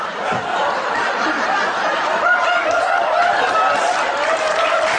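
Studio audience laughing, a steady wash of many voices.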